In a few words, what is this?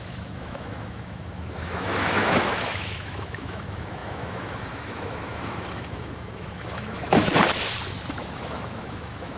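sea waves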